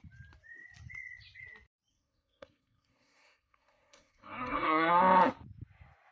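A cow moos once, about a second long and rising in pitch, some four and a half seconds in. Before that, in the first two seconds, there is a high, thin whistling tone in short pieces.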